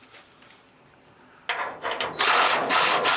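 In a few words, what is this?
power driver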